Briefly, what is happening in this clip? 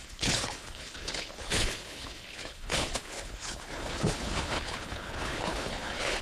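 Dry brush and twigs snapping and leaf litter crunching as someone pushes through thick undergrowth on foot.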